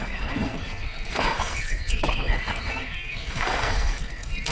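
Water splashing and sloshing in a shallow muddy ditch, in several separate bursts.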